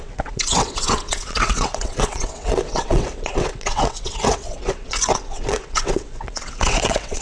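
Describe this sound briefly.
Close-miked crunching and chewing of frozen ice coated in black sesame: a dense, continuous run of crisp crunches.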